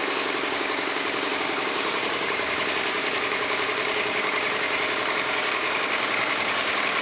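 Backhoe loader's engine running under load as the front loader arms lift. It comes up sharply at the start, then runs steady, with a change in its low note near the end.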